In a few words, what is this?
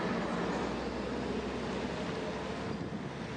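truck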